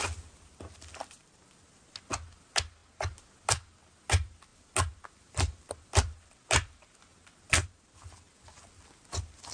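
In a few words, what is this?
slime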